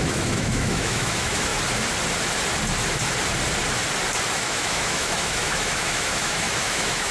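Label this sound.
thunder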